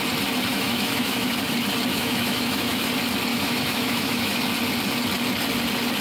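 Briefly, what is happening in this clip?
Electric stand mixer running steadily at speed, its motor humming and the wire whisk beating a sugar batter in a stainless steel bowl, whipping it to a foam.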